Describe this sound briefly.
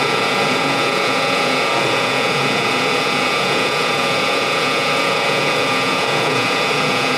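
A drill running a large twist bit into the factory hole of a big-block Chevy crankshaft counterweight, a steady machine whine as the bit cuts the steel. The hole is being drilled deeper to take out weight and shift the imbalance toward the center of the counterweight.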